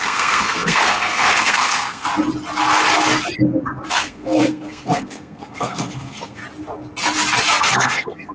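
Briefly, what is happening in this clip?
Sheet of parchment paper rustling and crinkling as it is handled and laid over rolled-out cookie dough.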